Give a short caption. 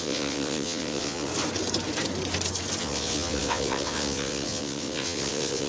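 Many racing pigeons cooing together inside the crates of a pigeon transport trailer, a steady dense chorus, with a few light knocks here and there.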